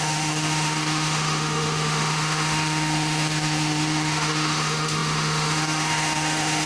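Stihl MM 55 C tiller's small 4-MIX engine running at a steady speed while its tines churn soil, its pitch holding even throughout. One brief click about two thirds of the way in.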